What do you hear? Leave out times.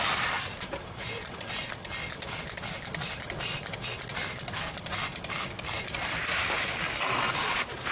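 Wad of paper towel rubbed and scrubbed over a griddle plate to wipe off greasy cooking residue.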